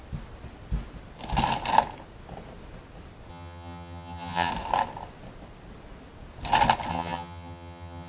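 Hands scattering raisins over sugared bread dough and pressing them in: soft rubbing and patting in three short bursts a couple of seconds apart, with a few faint taps in between.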